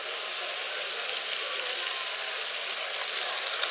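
Model train, an E.636 electric locomotive hauling passenger coaches, running along layout track with a steady running noise; from about three seconds in, as the coaches pass close, a rapid clicking of wheels over the rail joints.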